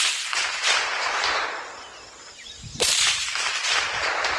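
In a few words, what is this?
rifle gunshot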